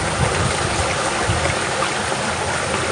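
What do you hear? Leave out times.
Shallow rocky stream running steadily over stones and a small cascade, a continuous rush of water.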